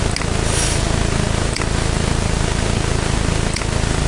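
Three sharp computer mouse clicks a second or two apart, over a steady low hum.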